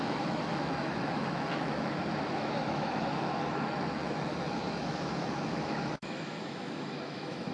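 Steady mechanical drone of airport apron noise, with faint steady whining tones in it. About five and a half seconds in it cuts off abruptly, and a similar, somewhat quieter background follows.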